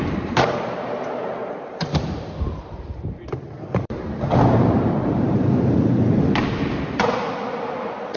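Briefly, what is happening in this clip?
Skateboard wheels rolling across a skatepark floor in two long runs, with several sharp clacks and thuds of the board hitting the ground.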